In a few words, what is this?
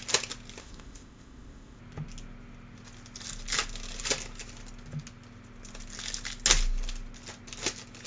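card pack wrapper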